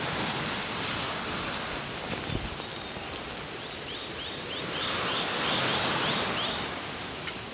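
Ambience of insects: a high, thin buzzing trill in long pulses, stopping briefly midway. A run of short, quick rising chirps, about four a second, comes about four and a half seconds in, over a faint hiss.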